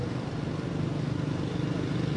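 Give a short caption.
A motor engine running steadily.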